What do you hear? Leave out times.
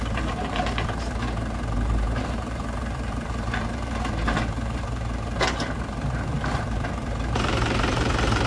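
Diesel engines of a Mahindra 575 DI tractor and a JCB 3DX backhoe loader running at a steady idle with a knocking diesel clatter. A few short knocks are heard as the backhoe works.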